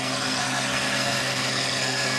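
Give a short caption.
Bissell Helix Turbo upright vacuum cleaner running steadily, sucking crunchy, gritty dirt and fluff through its hose and crevice tool.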